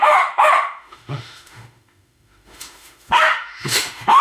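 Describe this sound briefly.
A West Highland White Terrier barking in repeated bursts of three to five quick barks, with short pauses between the bursts.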